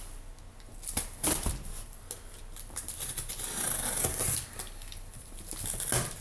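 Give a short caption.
Taped cardboard shipping case being opened by hand: handling knocks and scrapes of the box, packing tape being cut and torn, and the flaps pulled back.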